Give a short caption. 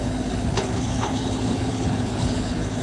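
Cat 313 crawler excavator's diesel engine and hydraulics running steadily through a dig, swing and dump of a bucket of sand into a dump truck.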